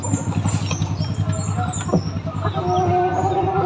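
Small birds chirping with many short, high calls over a low steady hum, with a faint drawn-out call about three seconds in.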